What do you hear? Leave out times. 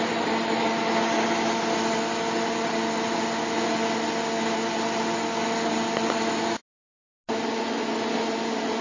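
Steady hum of a powered-up Hitachi Seiki HVP 23 CNC lathe standing with its spindle stopped: hydraulic unit and cabinet cooling fans running.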